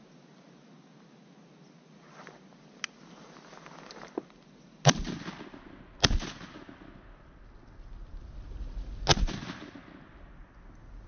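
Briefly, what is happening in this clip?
Three shotgun shots.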